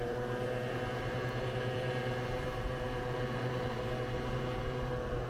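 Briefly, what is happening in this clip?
Vespa scooter engine running at a steady cruise, with wind rumbling on the microphone.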